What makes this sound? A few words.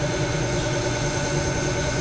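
bench grinder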